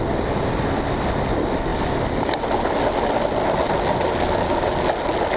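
Model airplane's nitro glow engine running, heard from on board just behind it, mixed with rushing air as the plane flies low over the grass. A single short click about two and a half seconds in.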